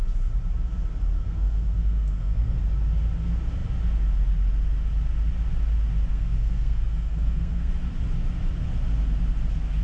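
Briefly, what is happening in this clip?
City bus in motion, heard from the front of the bus: a steady, loud low rumble of engine and road.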